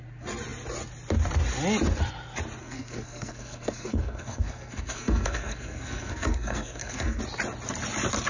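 Cardboard toy boxes knocking and thumping against a large cardboard carton as they are handled and set down in it: a handful of sharp knocks, two of them loudest, with scraping in between.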